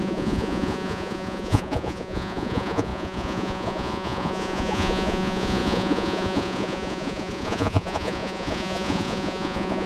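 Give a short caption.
Waves breaking and washing up a sandy surf beach, the noise swelling and ebbing as each wave comes in, with wind on the microphone.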